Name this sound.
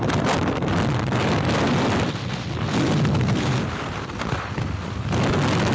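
wind noise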